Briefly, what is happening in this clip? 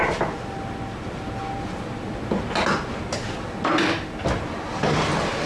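Clinks and knocks of kitchen utensils and containers handled over a mixing bowl, in a few short irregular clusters.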